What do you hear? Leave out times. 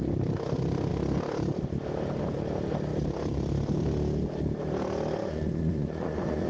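Enduro motorcycle engine running under load on a dirt track, the revs dropping off briefly several times as the throttle is eased or gears are changed.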